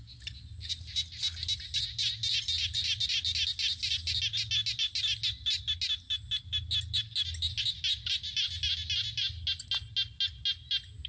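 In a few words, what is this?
animal chorus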